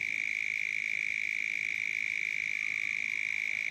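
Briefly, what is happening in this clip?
Night chorus of frogs: a continuous high-pitched trill holds steady throughout.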